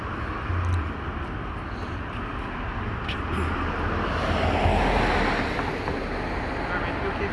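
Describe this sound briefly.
Road traffic.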